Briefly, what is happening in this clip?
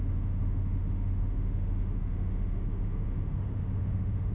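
Semi-truck's diesel engine running steadily at low speed, heard from inside the cab as a low drone.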